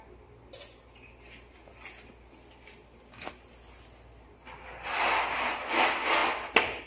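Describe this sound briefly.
Rubbing and scraping as a cat tugs at the tail of a large whole fish lying in a stainless steel bowl, with the fish shifting against the bowl.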